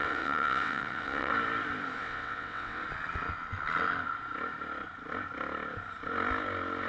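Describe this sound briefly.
Motocross bike engine heard from a camera mounted on the bike, revving up and down with the throttle as it is ridden round the dirt track, with wind noise on the microphone and short knocks and rattles from the bumps.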